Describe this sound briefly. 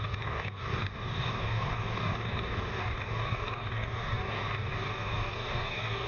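Race car engine running hard at racing speed, heard on board: a loud, steady drone that never lets up.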